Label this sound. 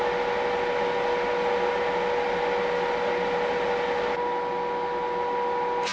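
hum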